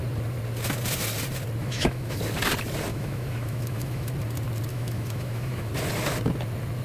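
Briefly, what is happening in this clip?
A pot of beef and bean-sprout soup boiling on a gas stove, with a silicone spatula stirring it. Scattered small clicks and pops and a few short scraping swishes play over a steady low hum.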